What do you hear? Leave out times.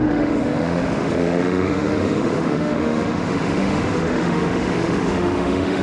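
Racing motorcycle engines at high revs passing on the circuit, their pitch sweeping up and down through gear changes and fly-bys, with several bikes heard at once.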